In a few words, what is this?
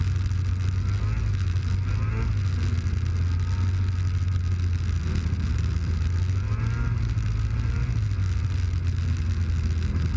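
snowmobile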